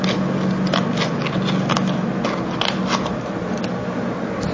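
Sandpaper wrapped around a ruler crinkling and crackling as it is handled, with scattered sharp clicks.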